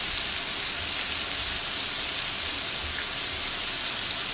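Pork-belly-wrapped shrimp rolls and mushroom slices sizzling steadily on a hot grill plate, a continuous frying hiss with faint scattered crackles.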